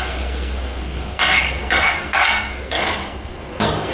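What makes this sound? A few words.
sizzling food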